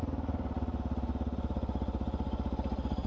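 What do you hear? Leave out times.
Motorcycle engine running with a steady low rumble, heard from the rider's seat, its pitch shifting as the bike slows in traffic and comes to a stop.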